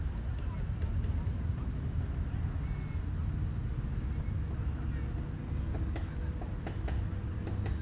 Gdańsk, Polska - IKM piknik 3
Nagranie zrealizowane podczas pikniku Instytutu Kultury Miejskiej